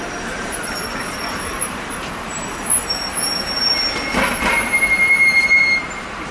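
City street noise with thin high-pitched squeals, getting louder midway, with a couple of knocks and a steady high tone held for about two seconds before it drops back.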